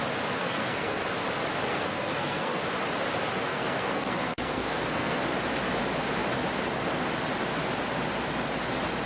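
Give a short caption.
Steady rushing noise of a shipboard fish-processing line: running and spraying water with conveyor machinery.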